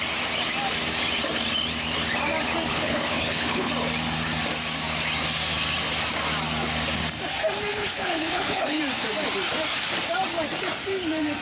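Electric RC short-course trucks racing on a dirt track: a steady hiss of high motor whine and tyre noise. Under it runs a steady low hum that stops about seven and a half seconds in, and voices come in over the last few seconds.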